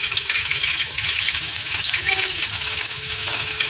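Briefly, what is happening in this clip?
Hot ghee tempering (tadka) with cumin seeds and whole red chillies sizzling with a fine crackle as it is poured onto kadhi.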